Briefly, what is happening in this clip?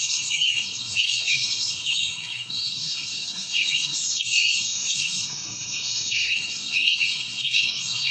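Many birds chirping and singing at once, a dense, unbroken stream of short, high notes overlapping one another.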